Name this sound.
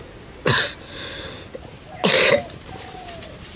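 cough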